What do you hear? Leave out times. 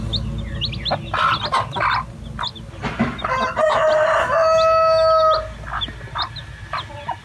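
A brood of young chicks peeping rapidly and without pause.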